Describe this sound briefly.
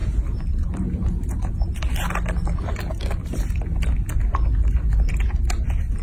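Baby macaques sucking and smacking at the spout of a squeeze-pouch jelly drink: an irregular run of short, wet mouth clicks and smacks.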